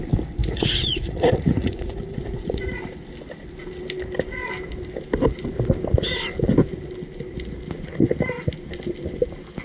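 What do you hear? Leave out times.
Muffled underwater water noise picked up by an action camera below the surface, with many sharp clicks and knocks.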